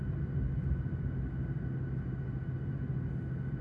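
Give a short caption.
Cabin noise of a Boeing 737-900 taxiing, its CFM56-7B engines at idle.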